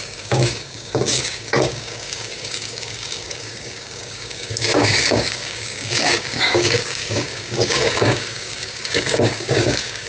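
Metal spatula scraping and prodding under the edge of a potato-and-egg omelette to loosen it where it has stuck to the frying pan, over a steady sizzle of frying. The scrapes are sparse at first, then come thicker and louder from about halfway through.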